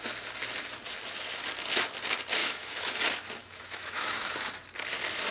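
Tissue paper crinkling and rustling irregularly as hands pull it open and tear it away from a package.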